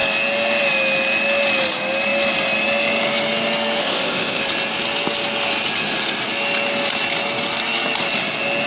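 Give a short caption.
Leaf blower running steadily, a constant whine whose pitch wavers slightly over a rush of air, as it blows peat moss.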